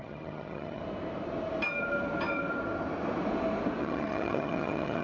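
Alstom Citadis light-rail tram rolling past on street track, its running noise growing louder as it nears. About one and a half seconds in, two ringing bell dings about half a second apart, the tram's warning gong.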